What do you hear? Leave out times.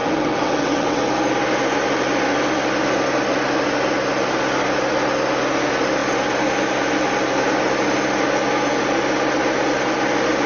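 Steady drone of a Diamond DA20 Eclipse's four-cylinder Continental piston engine and propeller in cruise flight, heard inside the cockpit with air noise over the canopy.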